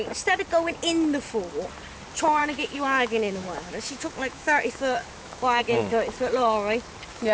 Efford Walk One: On Military Road talking about collecting food as kids - On Military Road talking about collecting food as kids